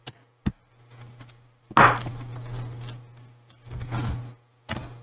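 Small clicks and rustling as fingers work a laptop display ribbon-cable connector and its adhesive tape free from an LCD panel, with one sharp knock about two seconds in.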